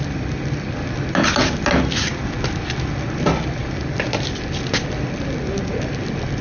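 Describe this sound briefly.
White sauce of milk and flour simmering in a steel pan with a faint, steady bubbling and sizzle. A metal utensil clinks against the pan now and then.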